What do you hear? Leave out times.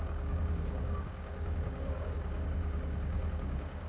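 An engine idling steadily close by, a deep low throb that changes little.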